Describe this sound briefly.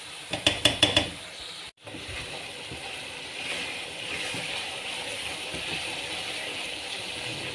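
Chicken and masala frying in a metal kadai with a steady sizzle, while a spatula stirs and scrapes against the pan.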